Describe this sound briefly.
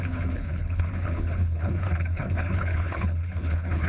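Strong wind buffeting the microphone of a camera mounted on a sailing dinghy's foredeck, a steady deep rumble. Water rushes along the hull and sprays off the bow as the boat sails hard in the gusty conditions.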